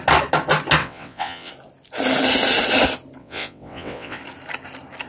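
Eating sounds: cutlery clicking against a dish several times, then a loud, sharp rush of breath lasting about a second midway, followed by a few faint clicks.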